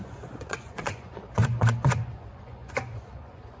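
A plastic bucket being emptied of damp espresso grounds into a broadcast spreader's plastic hopper: a string of sharp knocks and thuds as the bucket and clumps of grounds hit the hopper. The loudest are three knocks in quick succession about one and a half seconds in.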